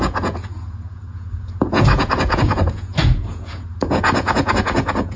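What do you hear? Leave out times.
A coin scraping the silver coating off a scratch-off lottery ticket in three spells of rapid back-and-forth strokes, with short pauses between.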